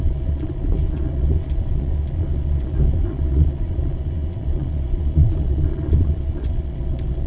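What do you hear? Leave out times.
Car driving on a snow-covered road, heard from inside the cabin: a steady low rumble of engine and tyres, with a faint steady whine on top.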